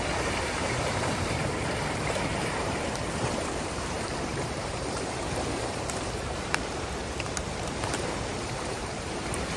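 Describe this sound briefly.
River water rushing steadily past the bank.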